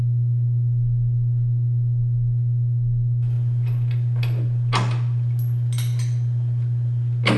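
A steady low hum, with a few light metallic clinks and taps in the second half as a wrench and nut are worked on a truck's front suspension.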